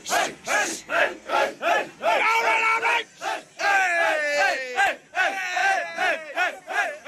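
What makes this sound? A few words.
crowd chant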